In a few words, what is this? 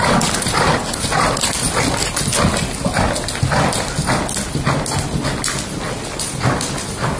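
horse hooves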